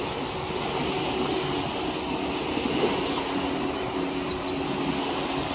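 Harbour waterfront ambience: wind on the microphone and water, under a steady high hiss, with a faint distant hum whose second, lower tone comes in about two and a half seconds in.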